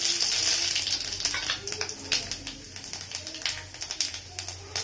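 Panch phoron seeds and dried red chillies sizzling in hot mustard oil in a kadai as the seeds are tempered: a loud hiss as the seeds hit the oil that eases after about a second, then scattered crackles and pops as they splutter.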